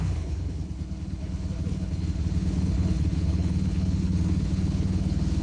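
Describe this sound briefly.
Kawasaki Fury two-stroke motorcycle engine idling and blipped to six short revs, fitted with a Kitaco Power Rev racing CDI that is being tried out for rev response.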